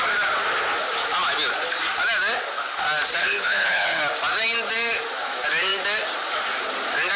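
Speech: a man talking in Tamil.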